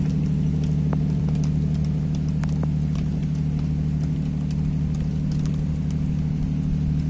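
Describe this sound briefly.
Steady low drone of a ship's engines heard on a ferry deck, with scattered light taps of raindrops hitting the phone.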